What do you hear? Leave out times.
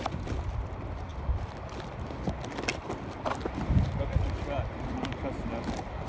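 Footsteps crunching over wood chips, twigs and crusted snow, with scattered snaps and knocks of branches.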